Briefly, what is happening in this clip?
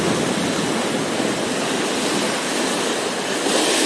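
Sea surf breaking and washing over dark coastal rocks.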